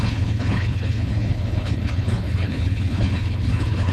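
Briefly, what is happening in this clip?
CSX freight train's tank cars and open-top hopper cars rolling past with a steady low rumble. Their steel wheels clack rapidly over the diamond crossing with the Norfolk Southern line, and there is a faint thin ring from wheel on rail.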